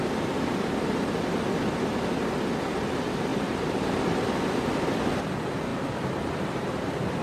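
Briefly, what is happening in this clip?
Steady rush of wind and engine noise inside a military transport aircraft's cabin in flight with the rear ramp open.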